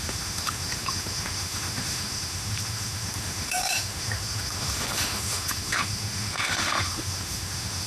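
Metal spoons clinking and scraping against ceramic bowls and a cooked cow's leg bone while marrow is scooped out, with two sharp clinks about three and a half seconds in and more clatter a few seconds later. A steady insect chorus hums behind.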